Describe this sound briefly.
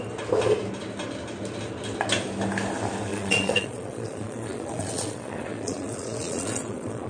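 Scattered clinks and knocks of metal kitchenware over the faint bubbling of water heating in a stainless steel pot on a gas stove.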